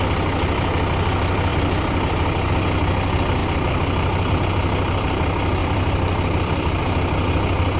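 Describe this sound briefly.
Fire engine idling, a steady, unchanging engine hum.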